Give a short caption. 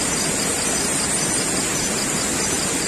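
Night insect chorus of crickets.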